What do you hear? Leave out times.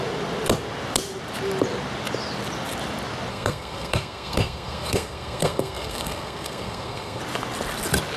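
Hand hatchet chopping into small pieces of wood on a chopping stump to split kindling.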